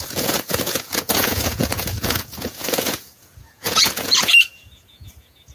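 Rustling and crackling in dry grass and brush for about three seconds, then a brief, louder scratchy burst about three and a half seconds in.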